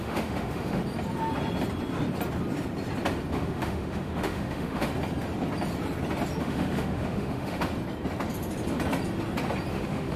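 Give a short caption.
Long train of empty coal hopper wagons rolling past with a steady rumble and the wheels clicking over rail joints.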